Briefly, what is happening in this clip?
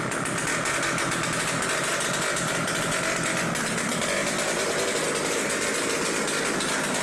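Custom 300 cc two-cylinder Yamaha RX King two-stroke engine, built on RX King crankcases with Kawasaki Ninja cylinder blocks and heads, running loud and steady, heard close up.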